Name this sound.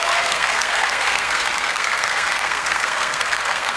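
audience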